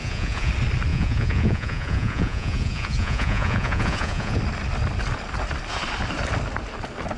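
Wind buffeting the rider's microphone over a mountain bike rolling on a dirt trail, with many small clicks and rattles.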